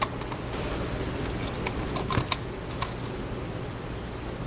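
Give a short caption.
Irregular light clicks and taps from a small screwdriver driving copper pillar screws into the metal base of a GeoVision fixed IP dome camera.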